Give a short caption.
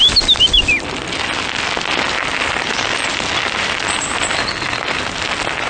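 Songbirds chirping.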